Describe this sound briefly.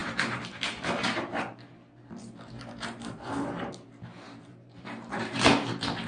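Packing tape on a cardboard box being slit with a knife and pulled at by hand.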